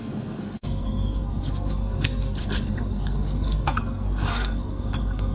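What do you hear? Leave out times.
Hands working puff pastry on baking paper, pressing a plastic lid into it to cut a circle: short rustles and light taps over a steady low hum.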